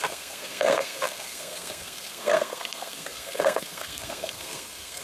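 Male lion feeding on a buffalo carcass: short, irregular wet tearing and chewing sounds, a few each second.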